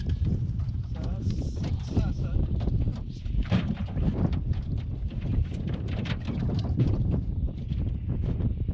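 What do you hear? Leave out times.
A cast net being hauled up over the side of a flat-bottom boat and into the hull, with many irregular knocks and clatters from its lead weights and the wet mesh against the boat. Steady wind rumble on the microphone runs under it.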